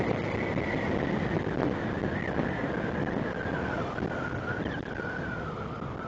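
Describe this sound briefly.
Steady wind and road noise from a Honda Click 125i scooter riding through city traffic.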